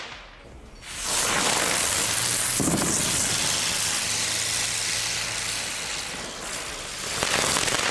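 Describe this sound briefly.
Xplode Storm ground spinners spinning and spraying sparks, a loud hiss that comes in several long runs as one spinner after another burns.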